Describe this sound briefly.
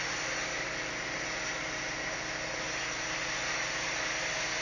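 Pressure-washer jet spraying against brick, a loud steady hiss that rises and falls in slow sweeps as the wand moves across the wall.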